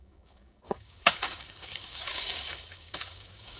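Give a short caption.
Hultafors Hultan axe chopping into a fallen log.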